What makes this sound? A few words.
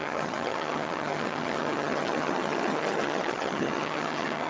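water splashing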